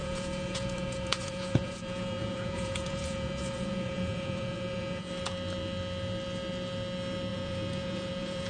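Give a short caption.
Steady electrical hum with a thin, constant whine.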